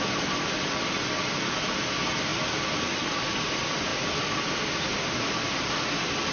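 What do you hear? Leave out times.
OUYIGANG 1250-type stainless steel sheet mirror-finish polishing machine running.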